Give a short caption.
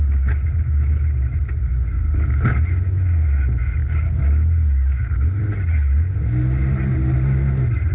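Polaris RZR XP Turbo side-by-side racing on dirt, heard from inside the cab: its turbocharged engine revs up and falls back again and again with the throttle, under a few sharp knocks from the chassis over bumps.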